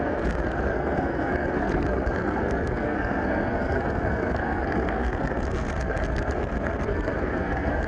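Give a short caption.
Mountain bike riding along a gravel road: a steady rushing noise of tyres on gravel and air past the microphone, with fine crackling and rattling throughout.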